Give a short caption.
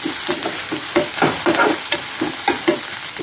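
Chopped onions, curry leaves and dried red chillies sizzling in hot oil in a pan.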